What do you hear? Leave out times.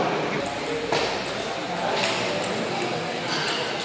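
Table tennis balls clicking off rubber paddles and the table in quick rallies, over the continuous murmur of voices in a large, echoing hall.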